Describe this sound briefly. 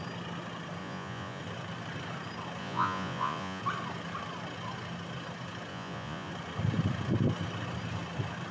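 Vehicle engine idling steadily, with a few sharp knocks.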